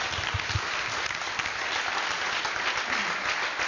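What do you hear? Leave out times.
Audience applause: many people clapping, breaking out at once and holding steady.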